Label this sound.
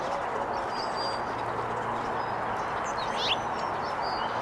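songbird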